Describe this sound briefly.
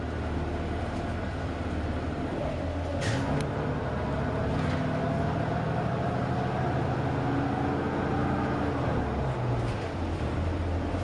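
A 2002 Neoplan AN440LF transit bus's Cummins ISL inline-six diesel and Allison B400R automatic transmission running under way, heard from inside the passenger cabin.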